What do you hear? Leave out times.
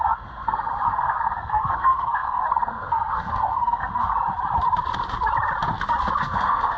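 A large flock of white domestic turkeys calling all at once, a dense, constant chatter of overlapping calls with no pause.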